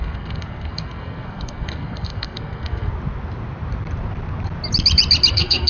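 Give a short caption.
Backyard birds calling: scattered short, high chips.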